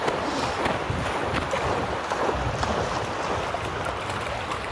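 Steady water sloshing and splashing, with scattered short splashes and knocks, and wind buffeting the microphone.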